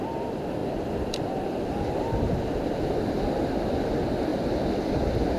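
Sea surf breaking and washing around a wading angler, a steady rushing of water that swells a little, mixed with wind on the microphone.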